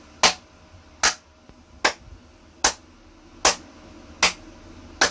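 A person clapping hands in a slow, even rhythm: seven sharp claps, a little more than one a second.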